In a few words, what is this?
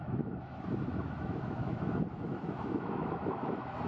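passenger train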